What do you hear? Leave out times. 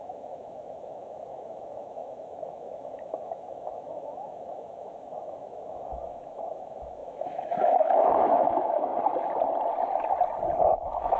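Stream water flowing, heard muffled through a camera housing submerged in the stream: a steady, narrow hiss.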